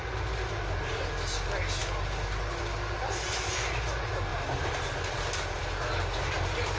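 Scania Enviro 400 double-decker bus on the move, heard from inside on the upper deck: a steady low engine and road rumble with occasional short rattles from the bodywork.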